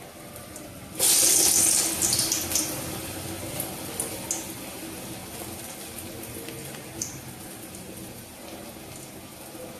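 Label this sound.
frying oil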